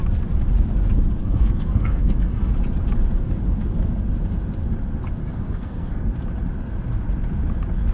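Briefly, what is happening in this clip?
An off-road vehicle driving over a rough dirt and rock trail: a steady low rumble of engine and tyres, broken by many short clicks and knocks from stones and the body of the vehicle.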